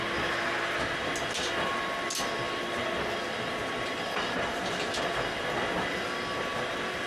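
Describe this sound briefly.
Toyohashi Railway tram running along street track, heard from inside the car: a steady rumble of wheels on rail.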